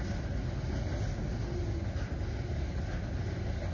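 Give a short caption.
A KiwiRail container freight train, hauled by two locomotives, approaching and growing steadily louder.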